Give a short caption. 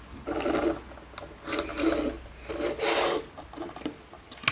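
Soft rubbing and scraping handling noise in short bouts, with a few small clicks, as a vinyl figure is picked up and moved about close to a hand-held phone's microphone.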